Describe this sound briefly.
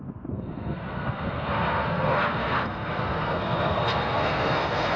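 Jet airliner engines at takeoff thrust, most likely a Boeing 747 lifting off: a loud, steady jet roar with a high whine.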